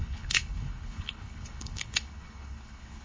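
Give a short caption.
Walnut shell being broken apart and picked at by hand: scattered sharp cracks and crunches of shell.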